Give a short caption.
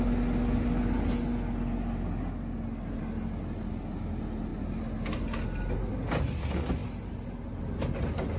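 Diesel garbage trucks working residential pickups: engines running, with repeated clanks and bangs as the automated arms lift, dump and set down plastic carts.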